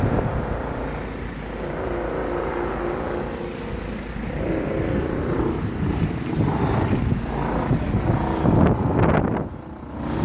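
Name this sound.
pressure washer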